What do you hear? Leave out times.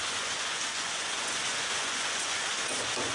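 Hand tools clicking and knocking against metal as trunk hinge bolts are started loosely, in a few short clusters, over a steady hiss.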